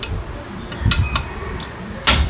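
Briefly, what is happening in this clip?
Sharp metal knocks and clinks, about six, loosely in pairs, as tools and bolts are handled against the engine casing and stand.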